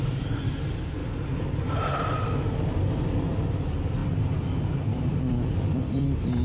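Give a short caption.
CSX intermodal freight train's container and trailer cars rolling past, a steady rumble and clatter of wheels on rail heard from inside a vehicle.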